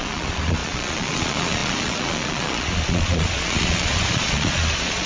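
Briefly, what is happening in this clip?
Strong wind rushing through forest trees in a steady roar.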